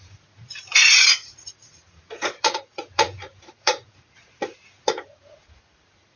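Metal spoon and aluminium colander of parboiled rice: a loud scraping clatter about a second in, then about seven sharp metallic clinks with a short ring as the spoon scoops rice and knocks against the colander.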